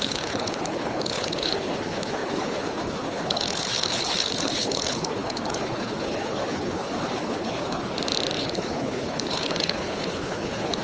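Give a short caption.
Steady rush of river current, with several bursts of rapid high clicking from a fly reel's ratchet as line runs on and off the reel.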